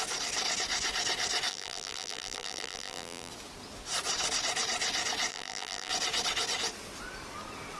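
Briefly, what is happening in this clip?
Hand-drill friction fire: an elder spindle spun back and forth between the palms, grinding into a wooden hearth board with a fast, scratchy rubbing.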